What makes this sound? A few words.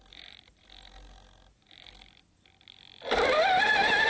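RC truck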